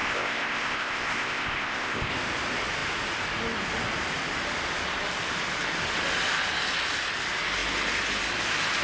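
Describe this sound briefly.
Heavy rain pouring onto a flooded road and pavement: a loud, steady hiss of downpour and splashing.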